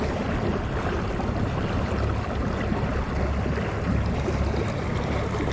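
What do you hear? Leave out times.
Steady rush of water along a moving kayak's hull, mixed with wind on the microphone.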